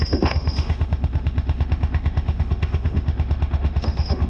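Fishing boat's engine running steadily with a rapid, even chug, several beats a second.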